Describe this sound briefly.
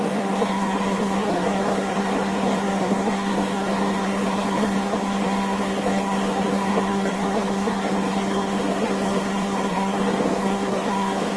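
Cooling fan of a hobby battery charger running steadily with a constant hum while the charger works at about 5 A.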